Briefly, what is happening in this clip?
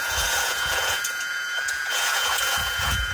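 Hydraulic pump of a 1:14 scale RC hydraulic excavator whining steadily as it drives the boom and bucket, with a higher tone that comes and goes as the controls are worked. A few soft scrapes come as the bucket digs into dead leaves.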